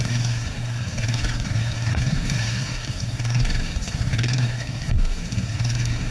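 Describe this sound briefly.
ATV engine running at a steady low drone while riding over a rough, muddy trail.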